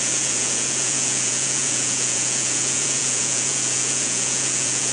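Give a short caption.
Five-fan gravity separator running: its fans blowing air up through the seed-covered mesh deck make a loud, steady rush of air over a constant low hum.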